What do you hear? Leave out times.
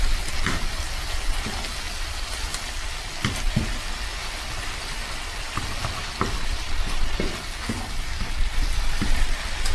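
Pan of milkfish paksiw cooking in its vinegar-and-water broth with a spoonful of oil: a steady sizzle with scattered crackling pops as it simmers until the fish is done.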